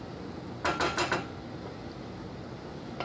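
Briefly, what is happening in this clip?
Wooden spatula stirring minced meat in a metal pot, knocking against the pot's sides with scattered clinks.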